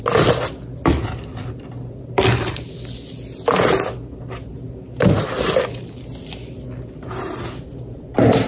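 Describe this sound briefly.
Homemade paper fingerboard being flicked through tricks on a cardboard ramp: a string of short scrapes and sharp taps as the board slides and lands on the cardboard and hardwood floor, with quiet gaps between them.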